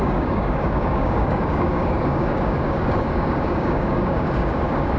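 Steady cabin noise of an airliner in flight: engine and airflow noise heard from a passenger seat, a constant low rush.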